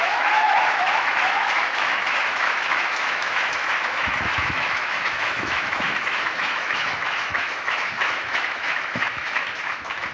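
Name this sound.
applause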